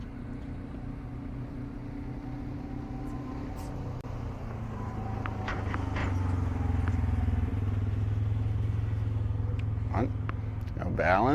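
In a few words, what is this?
tennis racket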